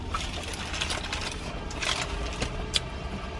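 Paper food wrapper and a small jelly packet being handled, rustling with a few sharp crackles, over a low steady rumble inside a car.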